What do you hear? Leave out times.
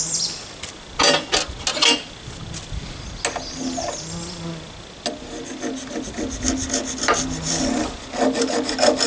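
A cloth rag scrubbing over the cutterhead blades and feed roller of a benchtop thickness planer, wiping off built-up tree sap.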